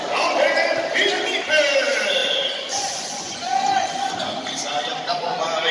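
Gym game sound: unintelligible voices and shouts from spectators and players echo around the hall, while a basketball bounces on the court.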